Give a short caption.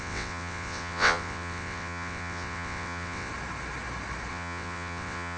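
A chip carving knife making thin cuts in a wooden board, heard faintly over a steady low room hum.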